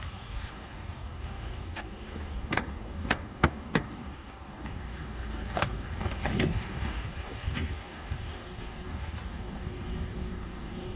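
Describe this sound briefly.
Scattered sharp clicks and knocks from a box truck's cargo body and door latches being handled.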